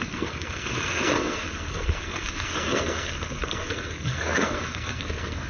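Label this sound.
footsteps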